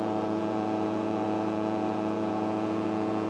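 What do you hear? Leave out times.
CGS Hawk ultralight's engine and propeller droning steadily in cruise flight, heard from inside the cockpit, the tachometer reading about 5,650 rpm. The pitch and level hold constant throughout.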